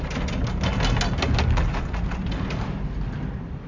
La Motte-Servolex, France - Passerelle
Passerelle cycliste de l'Avenue verte traversant la Leysse, en face un pont routier à grande circulation. ZoomH4npro posé sur une rambarde .